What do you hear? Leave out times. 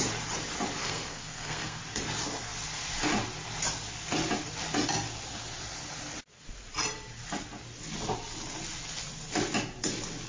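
Steel spatula scraping and knocking against a metal kadhai as grated radish stuffing with gram flour is stirred and mixed, in irregular scrapes and clicks over a low sizzle from the pan on the heat.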